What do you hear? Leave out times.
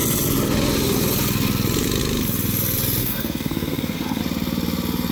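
Predator 6.5 hp single-cylinder four-stroke engine on a drift trike running under throttle.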